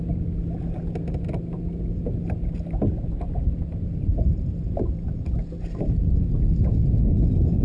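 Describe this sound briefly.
Water and wind noise around a bass boat.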